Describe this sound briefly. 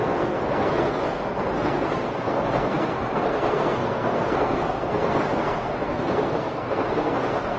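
JR Freight EF210 electric locomotive and its long container freight train running over a steel girder railway bridge.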